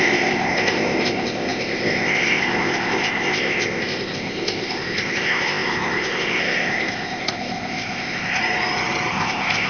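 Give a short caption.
Shark upright vacuum cleaner running on carpet.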